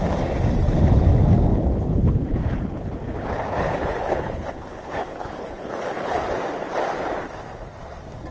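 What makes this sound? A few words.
skiing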